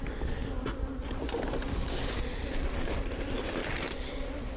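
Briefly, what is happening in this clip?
Honeybees humming steadily over an open hive, with scattered knocks and rustles as the wooden frames and hive are handled.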